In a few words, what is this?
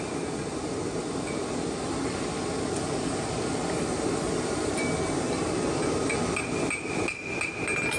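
hammer and anvil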